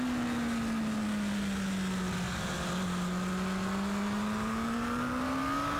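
2021 Kawasaki ZX-10R's inline-four engine heard from on the bike in second gear. Its revs fall steadily under braking to a low point about halfway through, then climb again as the throttle is opened, over steady wind noise.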